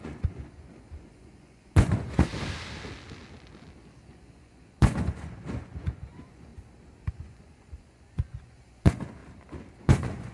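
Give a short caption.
Aerial fireworks shells bursting overhead.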